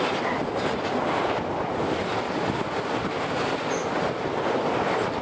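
Freight train of loaded steel-coil wagons passing close at speed: a steady rushing noise of wheels on rail, with rapid clicks as the wheels cross the rail joints.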